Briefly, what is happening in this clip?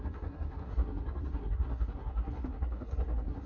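Rebuilt LMS Royal Scot class 4-6-0 steam locomotive approaching at speed with a train, working hard. Its sound grows steadily louder.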